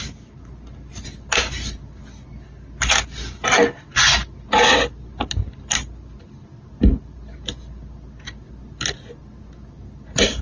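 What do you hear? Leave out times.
Plastic Lego bricks being handled and pressed together on a wooden tabletop: scattered short clicks and rattles.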